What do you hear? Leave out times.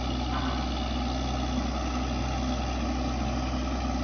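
Heavy diesel engine of a borewell drilling rig running steadily at an even speed.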